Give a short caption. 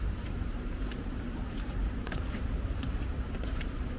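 Irregular patter of raindrops, many scattered sharp taps of varying strength, over a steady low rumble of distant city traffic.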